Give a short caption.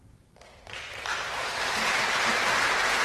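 Audience applauding.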